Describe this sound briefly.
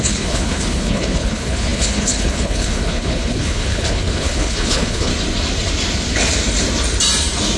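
Freight cars of a mixed freight train rolling past: the steady, loud low rumble of steel wheels on rail, with a few sharp clicks from the wheels and couplers.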